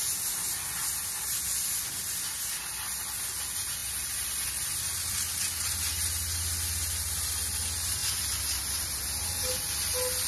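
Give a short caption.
Steam-wash gun jetting steam at close range onto a car's body panels and badges.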